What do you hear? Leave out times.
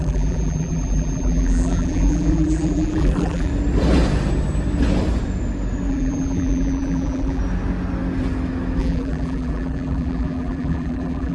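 Cabin sound of an Alexander Dennis Enviro200 Dart single-decker bus on the move: the diesel engine's drone steps up and down in pitch several times as the bus pulls away and slows.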